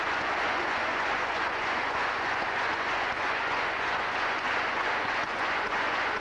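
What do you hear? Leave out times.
A large concert audience applauding steadily, the dense, even sound of many hands clapping at once.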